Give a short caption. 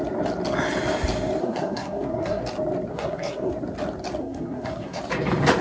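A hand-spun turntable carrying a painted canvas.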